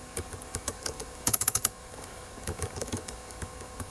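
Computer keyboard keys clicking as a short command is typed: a quick run of keystrokes about one and a half seconds in, then scattered single presses.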